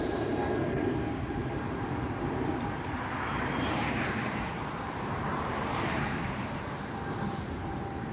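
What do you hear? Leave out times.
Road traffic: cars and vans passing, a steady tyre and engine noise that swells and fades as each vehicle goes by.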